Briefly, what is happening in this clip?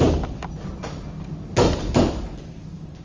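Feet stamping and landing on a padded mat during a Bak Mei kung fu form.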